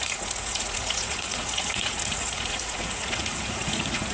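Sliced white onions sizzling and crackling as they fry in hot oil in a kadai, the start of frying the onions until they colour.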